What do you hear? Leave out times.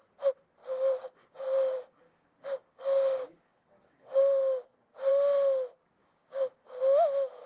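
Hand whistle: a person blowing into cupped hands, making a bird call. It is a long run of breathy hooting notes near one pitch, some short and some held, a few bending up and back down.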